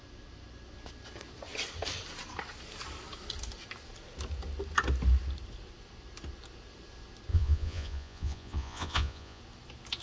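Kitchen cabinet doors under the sink being opened and handled: scattered light clicks and knocks from the doors and hinges, with low rumbling bumps twice, around the middle and again a little later.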